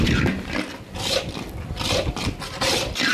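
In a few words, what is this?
ladle stirring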